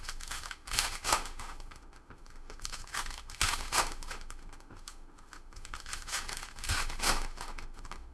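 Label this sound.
card pack wrapper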